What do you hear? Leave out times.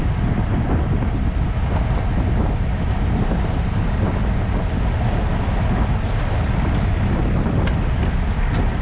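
Steady wind noise buffeting the microphone of a handlebar-mounted camera on a road bike moving at about 35 km/h, a loud, even rumble heaviest in the low end.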